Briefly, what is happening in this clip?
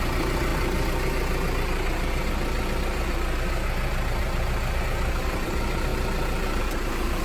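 A 2012 Case IH JXU 95 tractor's four-cylinder diesel engine idling steadily at low revs, heard from inside the cab.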